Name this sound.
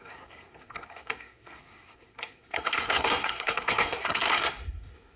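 knitting machine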